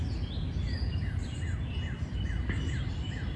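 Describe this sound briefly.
Birds chirping and calling in the background.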